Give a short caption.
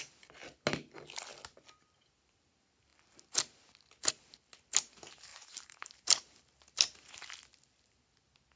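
Hands squeezing, pressing and stretching glossy slime, making runs of sharp, wet clicking and crackling pops. The runs are broken by a few short quiet pauses.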